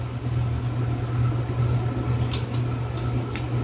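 A steady low mechanical hum, with a couple of faint clicks late on.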